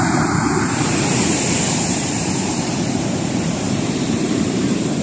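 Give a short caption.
Rough monsoon surf breaking on a sandy shore: a continuous rush of waves that swells and ebbs as successive breakers come in.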